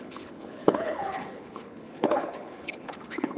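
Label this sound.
tennis ball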